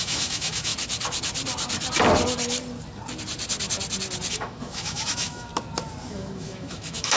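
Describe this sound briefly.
Hand nail file rasping over an artificial nail in quick back-and-forth strokes, shaping the nail.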